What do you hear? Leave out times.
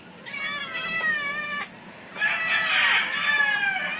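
Young cats meowing.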